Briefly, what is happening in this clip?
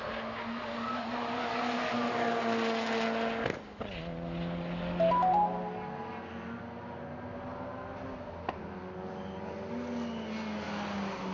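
The turbocharged four-cylinder engine of a Mitsubishi Lancer Evolution VIII (CT9A) time-attack car running hard on track. Its pitch climbs through the gears and drops again as it slows for corners. The sound breaks off abruptly a few times.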